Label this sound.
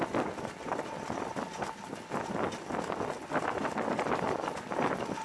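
horse hooves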